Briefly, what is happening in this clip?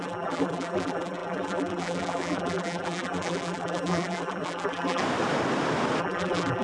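Concrete grout pouring from a ready-mix truck's chute down into a sewer shaft: a steady rushing noise.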